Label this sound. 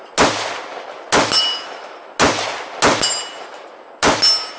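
rifle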